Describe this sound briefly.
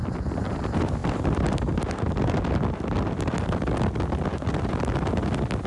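A car driving at speed on a rain-soaked highway: a loud, steady rush of tyre and wind noise, with wind buffeting the microphone.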